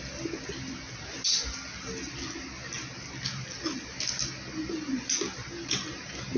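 Eating noises: wet lip smacks and mouth clicks of people chewing grilled pork belly and sucking their fingers, about six short sharp smacks, the loudest about one and a half seconds in.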